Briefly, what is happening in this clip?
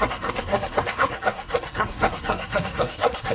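Handsaw cutting across a softwood board.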